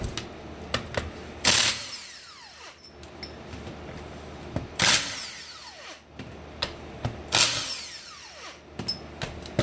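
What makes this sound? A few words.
cordless drill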